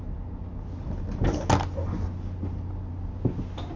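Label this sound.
handling noise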